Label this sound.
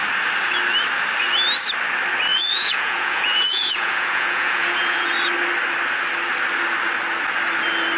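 bald eagle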